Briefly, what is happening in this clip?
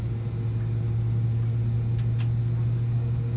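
Steady cabin hum of an Airbus A320 parked before departure.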